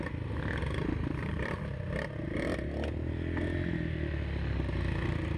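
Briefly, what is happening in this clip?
Trail motorcycle engine running and revving over rough ground, with scraping and clattering from the bike and the terrain.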